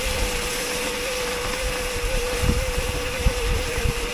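Low wind rumble on the microphone, with a steady, slightly wavering hum.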